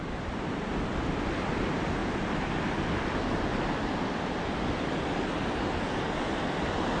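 Ocean surf breaking and washing up a sand beach, a steady rushing noise with a low rumble, with wind on the microphone.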